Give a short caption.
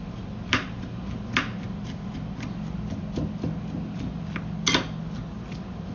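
Kitchen handling sounds as limes are squeezed with a hand-held lime squeezer over chopped red onion in a terracotta bowl.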